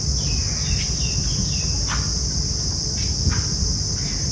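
Scissors snipping through paper wristbands, a few faint short snips in the second half. Under them runs a steady high-pitched buzz, like insects, and a low rumble.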